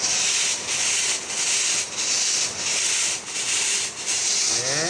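Sanitizer fogging machine running, a hiss that swells and fades roughly every half second.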